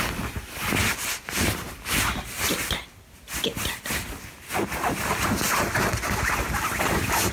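A dog burrowing its nose into a duvet and snuffling into the bedding. The cover rustles and scrunches in irregular bursts as the dog and a hand work at the fabric, with a short lull about three seconds in.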